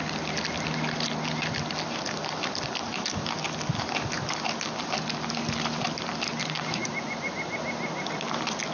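Dog chewing and gnawing a piece of raw green tripe: a faint, quick, irregular run of small wet clicks from its teeth and jaws working the soft tissue.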